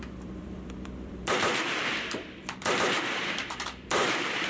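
ADC 9mm pistol-calibre carbine fired rapidly, with three loud strings of shots starting about one and a half seconds in, each ringing on in the room. The shots come quickly, the trigger resetting fast.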